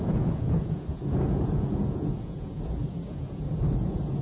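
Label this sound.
thunder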